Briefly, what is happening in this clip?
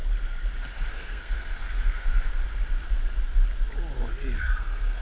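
Sea washing and swirling against rocks, with wind rumbling on the microphone.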